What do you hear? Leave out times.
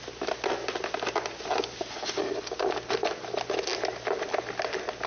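Ribbed rubber airbox boot being pushed and twisted by hand onto a Honda CB750 carburetor mouth: irregular rubbing and scuffing with many small clicks of rubber against metal and plastic. The boot will not seat fully.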